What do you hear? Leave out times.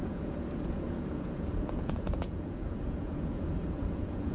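Steady road and engine noise of a car driving, heard from inside the cabin.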